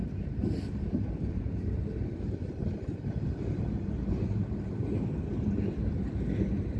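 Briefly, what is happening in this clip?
Norfolk Southern GE diesel-electric freight locomotives passing close by, their engines running with a steady low drone over the sound of wheels on the rails.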